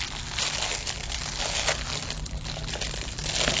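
Plastic packaging crinkling irregularly as a pacifier is worked out of it by hand.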